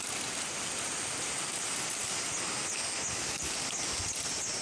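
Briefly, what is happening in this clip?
Insects trilling in the forest undergrowth.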